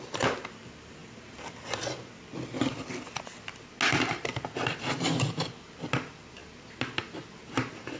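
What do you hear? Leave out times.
Hard plastic phone holster belt clip being handled and turned over on a tabletop: irregular clicks and knocks with stretches of scraping.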